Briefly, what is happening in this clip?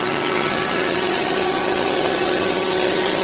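HG-1530 automatic tool-change CNC router cutting a board, its spindle running with a steady, noisy machine sound and several held tones.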